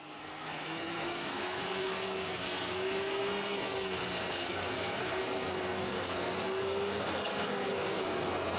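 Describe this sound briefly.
Heavy diesel trucks driving past, their engines running with a steady, slightly wavering whine.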